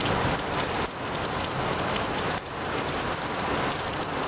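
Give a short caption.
Heavy rain falling steadily on a grass lawn and the leaves of trees, a dense, even hiss of countless drops.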